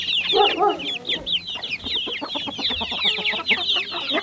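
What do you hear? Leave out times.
A large flock of chickens clucking and calling without pause, many birds at once.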